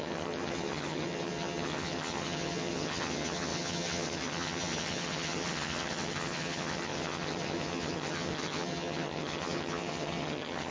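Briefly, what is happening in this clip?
Freight cars of a long mixed freight train rolling steadily past close by: a continuous rumble and clatter of steel wheels on the rails, with a faint high wheel squeal.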